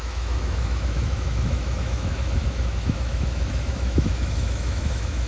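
1981 Corvette's 350 V8 idling steadily with a low, even sound through its exhaust with turbo mufflers.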